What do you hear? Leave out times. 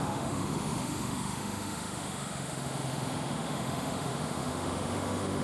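Small engines of auto rickshaws and motorcycles running as they drive through shallow floodwater, with water splashing around the wheels. The engine sound swells and fades as each vehicle passes.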